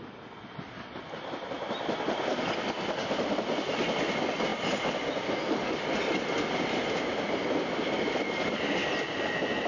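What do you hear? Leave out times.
A Long Island Rail Road M7 electric multiple-unit train pulling into the station.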